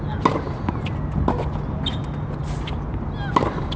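Tennis racket striking the ball on serves: two sharp, loud hits about three seconds apart, with a fainter knock between them.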